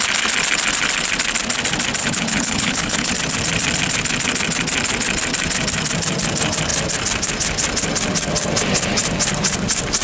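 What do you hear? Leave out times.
Mamod kit model steam engine running, puffing and clattering in a rapid, even rhythm after a short hiss of steam.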